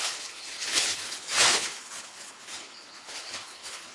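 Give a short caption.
Dry leaf litter rustling and crunching as a person moves about and handles gear.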